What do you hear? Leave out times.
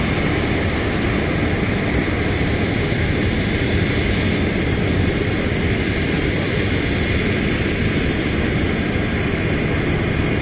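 Distant Boeing 737-800 jet engines (CFM56-7B turbofans) running at low taxi power as the airliner rolls along the airfield: a steady, even noise with no change in level.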